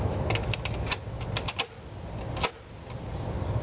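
Plastic clicks and clacks of a cassette tape being pushed into an Akai boombox's tape deck and the deck door shut, a quick run of small clicks followed by one louder click about two and a half seconds in, over a steady low rumble.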